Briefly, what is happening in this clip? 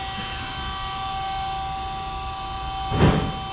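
Peerless VB-1820XL vertical band saw running: a steady hum made of several fixed tones.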